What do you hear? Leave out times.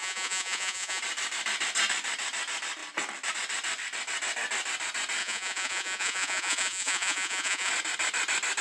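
Radio spirit box sweeping through stations.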